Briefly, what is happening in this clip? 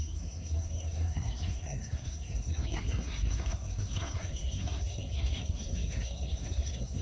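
Birds chirping in a dawn chorus: many short calls and chirps from several birds overlapping, over a steady high-pitched trill and a low background rumble.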